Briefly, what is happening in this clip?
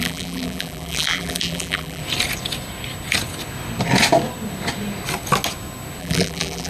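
Slime being stretched and squeezed by hand, making scattered sticky clicks and pops.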